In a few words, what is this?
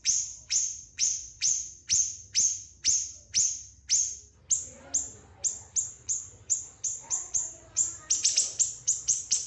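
songbird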